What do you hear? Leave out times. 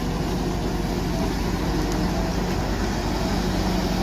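Hyundai wheeled excavator's diesel engine running steadily under load while it digs and loads a dump truck.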